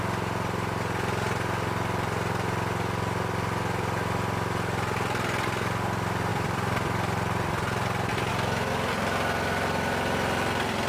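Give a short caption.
Briggs & Stratton 15.5 engine of a 2007 Husqvarna lawn tractor running steadily just after a cold start, its first run since sitting all winter.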